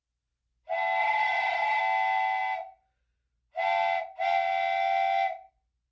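Train horn sounding three steady blasts: a long one of about two seconds, then a short one and a longer one close together.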